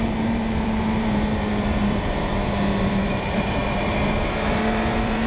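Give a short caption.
Suzuki Bandit 600's inline-four engine running steadily at road speed under wind rush.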